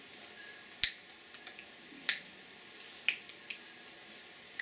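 Fingers snapping: three sharp snaps about a second apart, followed by two fainter ones.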